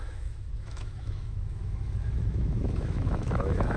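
Wind buffeting the camera microphone over the steady low rumble of a ship underway, with jacket fabric rubbing against the mic. It grows louder and rougher about three seconds in.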